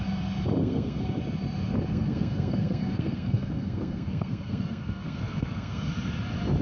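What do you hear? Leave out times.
Boeing 737-800's CFM56-7B turbofan engines running at taxi power as the airliner taxis close past: a steady jet rush with a high fan whine and a low drone.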